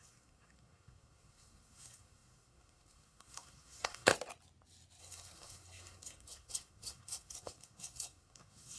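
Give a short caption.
Small plastic containers clicking and snapping as they are opened and handled, and sequins and glitter shaken out of them onto slime in plastic trays.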